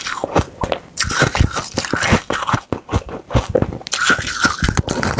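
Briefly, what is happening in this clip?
Powdery white ice being bitten and chewed: a loud, dense run of crisp crunching and crackling bites with brief pauses.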